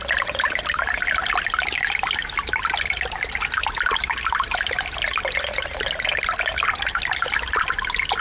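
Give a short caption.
Small woodland stream trickling and splashing over mossy stones: a steady babble of many small splashes.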